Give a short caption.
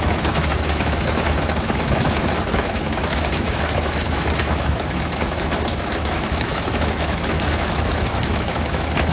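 Fishing boat's engine running steadily with a low hum, under a constant rushing noise.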